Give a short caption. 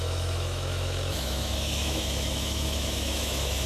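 A motor engine running with a low hum.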